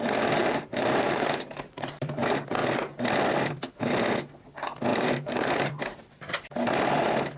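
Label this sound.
sewing machine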